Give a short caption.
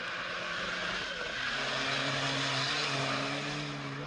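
Two cars accelerating hard down a drag strip, engines running at full throttle with tyre noise.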